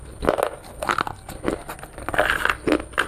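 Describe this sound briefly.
Someone biting and chewing pieces of broken baked clay (terracotta pottery shards).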